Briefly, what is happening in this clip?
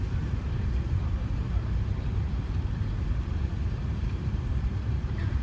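Steady low rumble inside the cabin of an Airbus A380 as it rolls out and taxis after landing.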